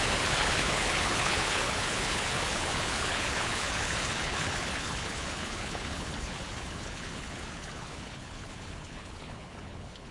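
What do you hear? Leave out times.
Rain falling.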